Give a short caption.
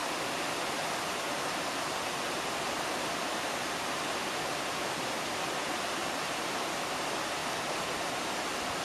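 Woodland stream rushing and splashing over rocks and small falls, a steady even rush of water.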